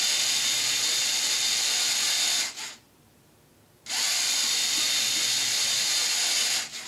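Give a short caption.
LEGO NXT motor running the Technic gear train and follower cams of a mechanical number display.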